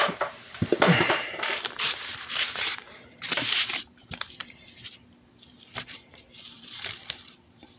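Loud crunching and rustling right at the phone's microphone for the first four seconds, then softer scattered crunches and clicks: raw broccoli being chewed and the phone being handled.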